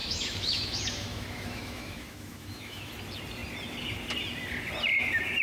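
A small bird chirping over and over: a quick series of rising-and-falling calls about three a second at the start, then a run of louder, sharper chirps near the end.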